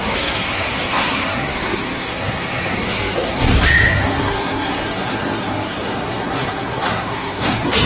stere-atmo-schoeps-m-s-office
indoors office sounds empty space
indoors, office, sounds